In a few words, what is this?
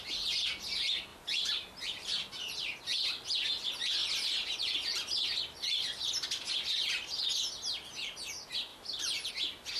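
songbird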